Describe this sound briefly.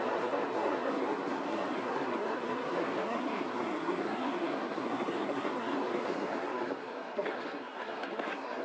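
Diesel railcar running along the line, heard from inside the carriage.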